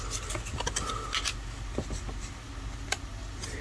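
Paper trading cards handled between the fingers: faint sliding and a few light clicks as cards are pushed across the stack, the sharpest about a third of the way in and again near the end, over a low steady hum.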